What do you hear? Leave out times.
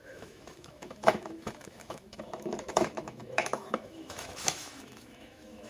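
Paper and pens being handled at close range: crinkling paper and a string of small clicks and taps as a pen is taken from a pen holder.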